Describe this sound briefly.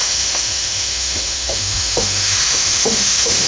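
Chicken pieces sizzling in a hot wok with the stir-fry sauce just added, while a wooden spatula stirs and scrapes against the wok in short repeated strokes.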